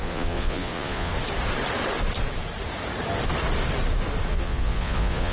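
Wind buffeting the microphone: a steady rushing noise with a gusty low rumble, and a few faint clicks about two seconds in.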